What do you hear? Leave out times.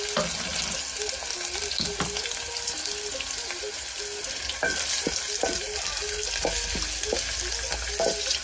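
Sliced red onions sizzling in hot oil in an aluminium saucepan, stirred with a wooden spoon that knocks and scrapes against the pan. The sizzle is loudest as the onions go in and settles a little after.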